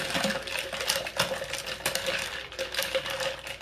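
Ice cubes clinking and rattling against the inside of a glass pitcher as a long stirrer swirls a wine cooler, a quick, steady run of many small clicks.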